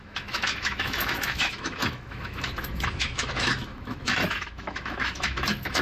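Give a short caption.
Steel load-securement chain rattling and clinking as it is pulled and handled over the cable reels and the flatbed trailer's deck, with a steady low rumble underneath.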